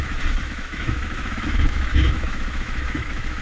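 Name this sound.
dirt bike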